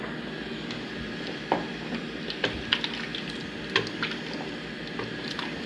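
Wooden spoon stirring a pot of beans and grains in broth, with scattered light knocks of the spoon against the metal pot over a steady background noise.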